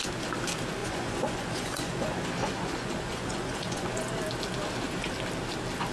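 Pepper flakes shaken from a small paper packet onto a pizza slice: a quick cluster of crackly ticks at the start. Then biting into and chewing the pizza, with scattered soft clicks.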